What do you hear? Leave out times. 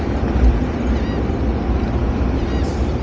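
Sea-Doo FishPro jet ski engine idling with a steady low rumble, mixed with wind and water noise.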